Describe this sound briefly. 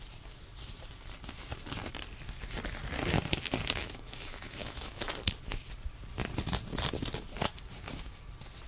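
Clear disposable plastic gloves being pulled on, stretched and rubbed close to the microphone.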